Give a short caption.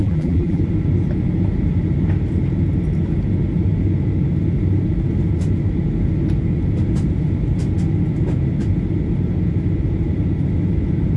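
Steady low roar of a Boeing 737-800 in flight, heard inside the cabin: its CFM56-7B engines and the airflow over the fuselage, with a faint steady whine above the roar. A few light clicks are scattered through it.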